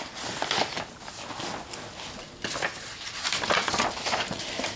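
Sheet of paper rustling and crackling as it is pulled out and unfolded by hand, in a series of short crinkles and clicks, loudest about three and a half seconds in.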